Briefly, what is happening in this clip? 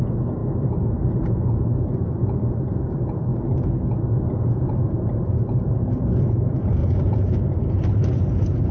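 Car driving on the road, heard from inside the cabin: a steady low rumble of engine and tyres.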